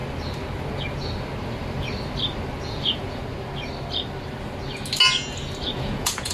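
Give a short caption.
Utensils tapping and scraping against stainless steel mixing bowls while stirring. Sparse light clicks come first.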